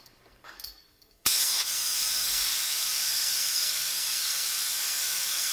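Venturi-type coolant vacuum-fill tool hissing as compressed air rushes through it. The hiss starts suddenly and loudly about a second in, then holds steady. The tool is pulling a vacuum on the car's cooling system to check for leaks before it is refilled with coolant.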